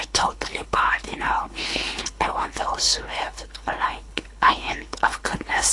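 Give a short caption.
Close-miked gum chewing: many quick, wet mouth clicks and smacks, mixed with soft whispered talk.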